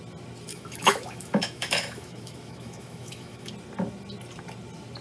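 Water splashing and dripping in a plastic bowl as a skinned cottontail rabbit carcass is rinsed by hand: a few short splashes about a second in and another near four seconds, over a steady low hum.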